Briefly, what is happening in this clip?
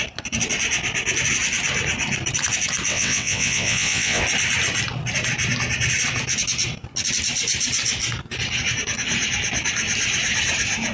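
Domestic cat crunching and chewing dry kibble, in runs of rapid rasping crunches broken by short pauses, with a few sharp clicks.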